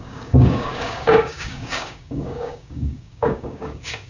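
Handling noises from gloved hands working around a poured panel in a plastic paint tray: a dull thump about half a second in and a sharp knock just after, then softer short taps and rubs as paint drips are wiped from the panel's edge.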